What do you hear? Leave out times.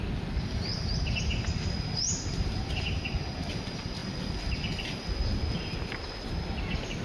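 Birds calling.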